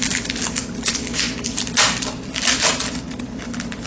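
Trading cards being handled by hand: a run of crisp rustling and sliding scrapes of card stock, loudest about two seconds in and again a little after.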